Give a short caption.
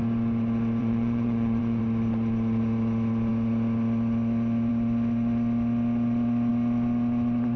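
Yamaha MT-09's three-cylinder engine through a full carbon aftermarket exhaust, heard from the rider's seat.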